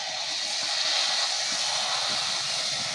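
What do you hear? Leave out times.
Jalebi batter frying in hot oil in a steel karahi: a steady sizzle as the batter is squeezed through a perforated skimmer into the oil.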